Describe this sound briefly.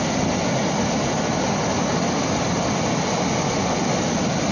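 Floodwater pouring through a concrete dam's open spillway gates and churning below: a steady rushing of water with no break.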